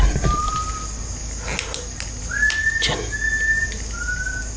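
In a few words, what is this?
whistling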